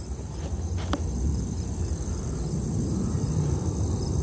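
Steady high chirring of crickets over a low rumble that slowly grows louder, with a couple of faint clicks about a second in.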